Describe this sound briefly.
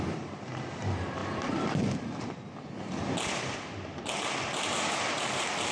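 Many firecrackers going off one after another: repeated sharp bangs over a continuous crackling, hissing din of fireworks.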